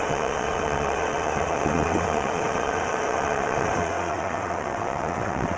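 Utility boom truck's engine running steadily while its boom lifts a wooden pole, with a thin steady whine that cuts off a little after three and a half seconds in.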